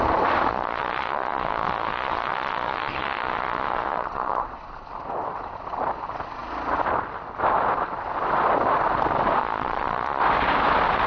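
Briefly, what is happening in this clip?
Kawasaki KLR 650 dual-sport motorcycle riding over a gravel track, its single-cylinder engine running under heavy wind rush on the helmet camera's microphone.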